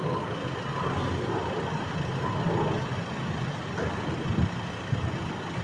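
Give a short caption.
A vehicle engine idling with a steady low hum under outdoor street noise.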